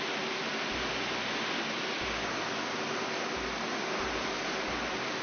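The Atom self-propelled sprayer's rear air-blast fan blowing disinfectant mist, a loud, steady rushing hiss.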